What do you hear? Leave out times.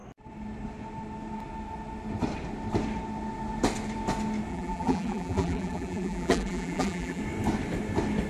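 Electric multiple unit pulling out of the station: a steady motor whine with two held tones, over scattered clicks and knocks from the wheels running over rail joints.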